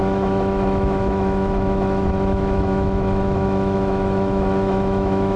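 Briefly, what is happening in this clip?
Mikatsu 9.9 two-stroke outboard motor driving the boat.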